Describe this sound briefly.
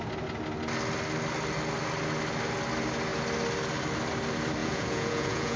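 Crane's diesel engine running steadily, heard from inside the cab.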